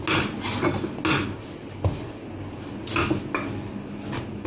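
A plastic rolling pin knocking and clacking against a stone countertop as dough is rolled out. Two loud clacks in the first second and a half, then several lighter, irregular knocks.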